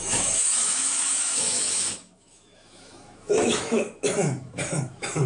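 A steady hissing noise for about two seconds, then after a brief pause a man coughing and clearing his throat in a run of short, irregular bursts.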